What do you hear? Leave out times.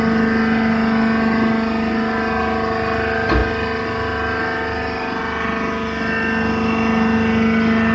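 Hydraulic coconut-fibre baler's power unit running with a steady, even hum.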